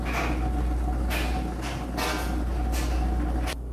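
Coconut milk boiling hard in a lidded pan: a steady bubbling with irregular pops over a constant low hum. It cuts off suddenly near the end.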